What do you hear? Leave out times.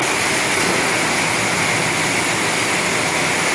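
Silage round baler and bale wrapper running under load: a steady mechanical hum and rattle.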